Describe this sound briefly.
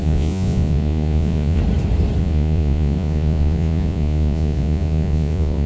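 Steady low rumble inside a jet airliner's cabin as the aircraft taxis on the ground.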